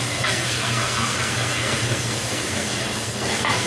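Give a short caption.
Hand dishwashing: running or spraying water with dishes and utensils clinking and knocking.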